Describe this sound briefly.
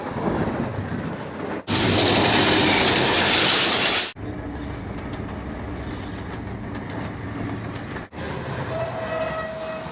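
Pakistan Railways diesel locomotives and passenger coaches rolling past close by, in several short cuts.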